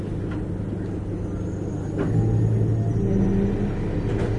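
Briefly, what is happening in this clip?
Running sound of a 455 series express-type electric train heard from inside the car: a steady low rumble of wheels on rail with a few faint clicks.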